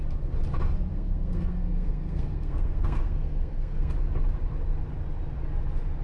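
Cabin noise aboard an Alexander Dennis Enviro400H hybrid double-decker bus on the move: a steady low drone, broken by several short, sharp clicks and knocks spaced about a second apart.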